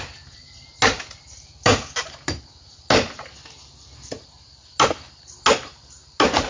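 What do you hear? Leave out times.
Blade chopping into bamboo culms at the base of a clump.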